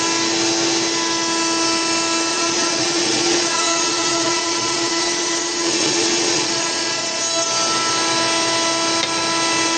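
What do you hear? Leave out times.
A few light knocks of wood being handled.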